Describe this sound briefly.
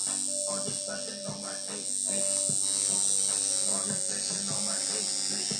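Coil tattoo machine buzzing steadily as the needle works into skin, with brief dips in level when it lifts off.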